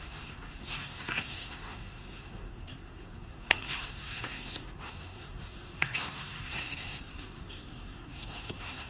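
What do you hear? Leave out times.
Paper rustling as the pages of a hardcover book are handled and turned, coming and going in soft swishes.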